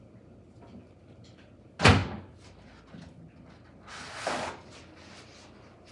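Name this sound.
spoon stirring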